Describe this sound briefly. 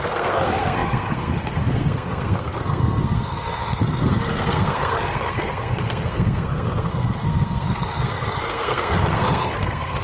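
Small electric motor and gears of a Sears 7.2 V radio-controlled 1957 Chevy toy car running, with its wheels rolling over rough asphalt.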